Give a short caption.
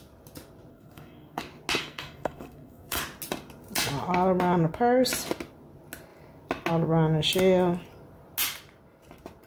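Nippers snipping cured resin drips off the edges of a resin-coated plastic purse shell.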